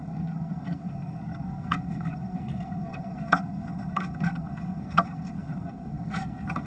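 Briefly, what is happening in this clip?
A great tit moving about inside a wooden nest box: scattered taps and scratches of its feet on the wooden floor and walls.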